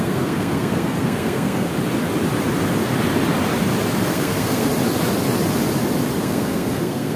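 Ocean surf washing steadily onto a sandy beach, a constant roar of breaking waves with no single crash standing out.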